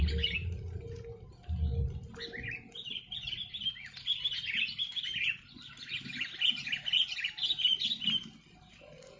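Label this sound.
bulbul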